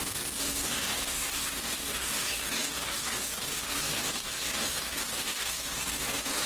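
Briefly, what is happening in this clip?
Steady sizzling hiss from a homemade kitchen still heating herbs and water on the stove, over a low steady hum.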